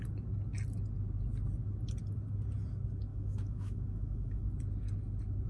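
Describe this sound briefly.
A person chewing a mouthful of barbecue hash and rice, with irregular small mouth clicks, over a steady low hum.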